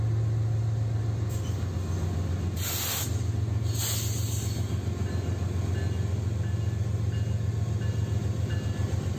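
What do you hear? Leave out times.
Kansas City Southern GE ES44AC diesel-electric locomotives passing close by, their engines running with a steady deep rumble.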